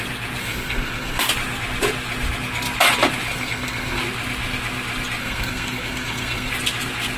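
Steady low hum of an aquarium air pump driving a sponge filter, with a few sharp clicks, the loudest about two and a half seconds in.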